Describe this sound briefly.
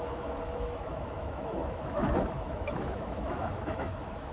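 Keikyu 1000-series electric train with Siemens IGBT traction equipment, heard running at speed from the driver's cab: a steady rumble of wheels on rail with two steady tones.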